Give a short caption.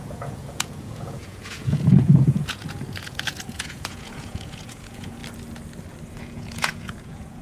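Cilantro crackling and crinkling as it is charred and pressed by hand on a hot metal comal over a wood fire.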